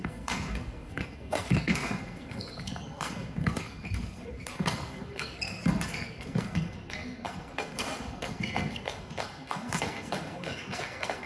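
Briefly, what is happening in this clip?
Badminton play in a sports hall: sharp racket strikes on the shuttlecock, footfalls and short high shoe squeaks on the court floor, echoing in the hall with background voices.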